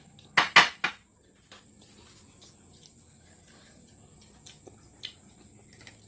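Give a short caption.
Tableware knocking on the table.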